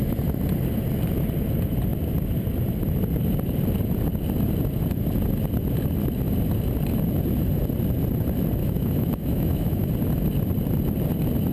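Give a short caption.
Wind rushing over a keel-mounted camera on a hang glider in flight: a loud, steady, low rumble of airflow on the microphone.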